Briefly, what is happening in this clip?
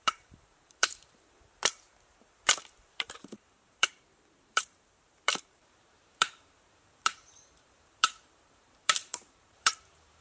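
A Survival Lilly APO-1 fixed-blade bushcraft knife being batoned through wood.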